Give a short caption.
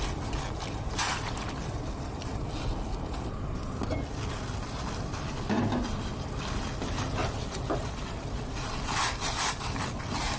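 Water bubbling in a stainless steel pot on the stove as chopped cabbage is blanched, with scattered light clicks and knocks.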